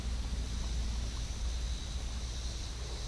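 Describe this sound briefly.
Outdoor ambience of low wind rumble on the microphone.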